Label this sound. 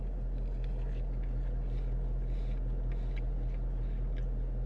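car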